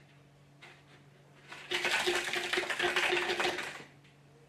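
Plastic water bottle being crumpled and crackled in a hand: a dense burst of crackling that starts about two seconds in and lasts about two seconds.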